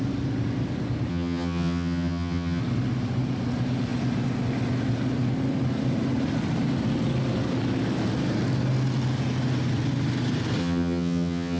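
Several stock V8 dirt-track race cars running in a slow line at caution pace, their engines a steady, loud drone that swells slightly as the cars pass close.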